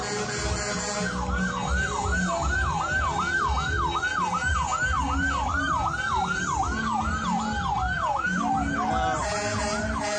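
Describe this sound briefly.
Emergency vehicle siren.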